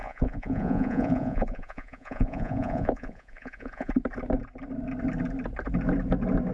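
Pool leaf-skimmer net and pole pushed through the water, heard underwater: muffled water movement with an uneven low hum and scattered knocks.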